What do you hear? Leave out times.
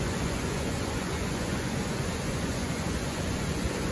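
Burney Falls, many streams of water falling down a cliff into a plunge pool: a steady, even rush of falling water.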